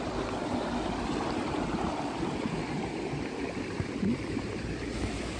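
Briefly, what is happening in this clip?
Small stream running over rocks and little cascades: a steady sound of flowing water.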